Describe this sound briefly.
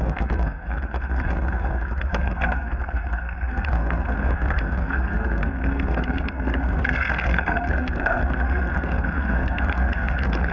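Mountain bike ridden over a dirt and gravel trail, picked up by an action camera riding along: continuous rattling and clattering of the bike and tyres over the rough surface, over a steady low wind rumble on the microphone.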